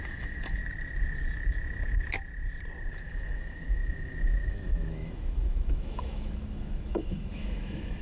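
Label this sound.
frog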